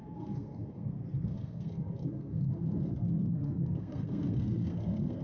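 Low, steady rumble of engine and tyre noise heard from inside a moving road vehicle.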